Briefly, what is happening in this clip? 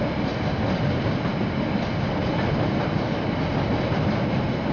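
KiwiRail freight train wagons rolling past on the rails, a steady rumble that carries on as the train moves away.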